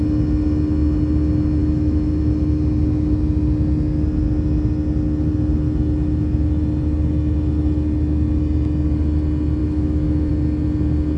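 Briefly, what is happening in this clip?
Boeing 737-800's CFM56 turbofan engines heard from inside the passenger cabin: a steady drone with one strong humming tone over a low rumble, unchanging in pitch and level.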